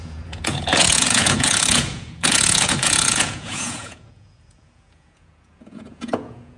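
Cordless impact wrench hammering in two bursts of about a second each, undoing the E16 Torx bolt of a rear shock absorber. A few faint clicks follow near the end.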